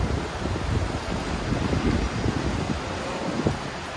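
Gusty wind buffeting the microphone, a low uneven rumble that rises and falls, from a wind strengthening ahead of an approaching typhoon. A short knock near the end.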